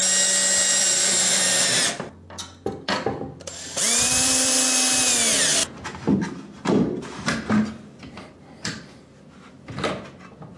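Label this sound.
cordless drill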